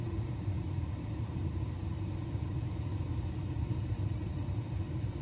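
Trane gas furnace firing: the burners and draft inducer running with a steady low rumble, before the main blower has come on.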